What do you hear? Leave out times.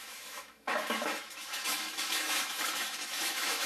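Brown paper wrapping crinkling and rustling as a new motorcycle drive chain is pulled out of it, with the metal chain links clinking.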